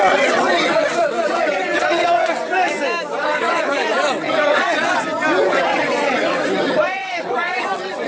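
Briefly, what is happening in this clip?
Crowd of many voices talking and shouting over one another at once, a dense, unbroken babble of chatter.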